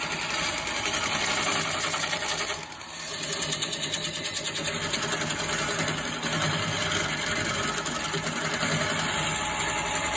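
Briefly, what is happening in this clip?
Wood lathe spinning a rough, off-round tree-stump blank while a hand-held turning tool roughs it down: a steady motor hum under a rapid, even chatter of the tool cutting the uneven wood. The cutting noise eases off briefly a few times as the tool comes off the work.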